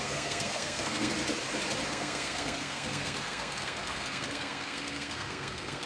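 N-scale model train running on the layout track: a steady rattle of small wheels on rail with fine rapid clicking, over a faint hum from its small electric motor that comes and goes.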